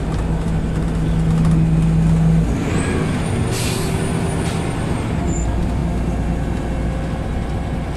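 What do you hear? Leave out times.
Scania OmniLink CL94UB city bus running.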